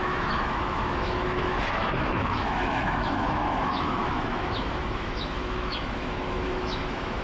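Street traffic at a city intersection: a steady hum of traffic with a car passing close by about two seconds in. Small birds chirping in the trees above, short falling notes every half second or so.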